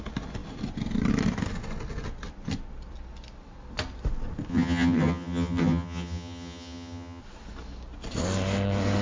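A cardboard box being handled and opened close up: the cardboard rubs and scrapes, with a few sharp knocks a little past halfway that are the loudest sounds. Near the end a low steady hum begins.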